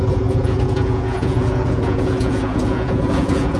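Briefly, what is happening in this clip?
A large vehicle engine running steadily under load, with light clattering throughout.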